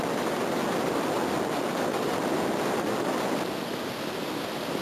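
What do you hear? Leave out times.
Steady rush of a whitewater rapid pouring between boulders.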